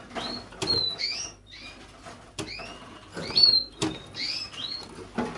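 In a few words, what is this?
finch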